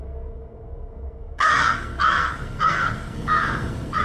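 A crow cawing: a run of about five harsh caws, roughly half a second apart, beginning about one and a half seconds in.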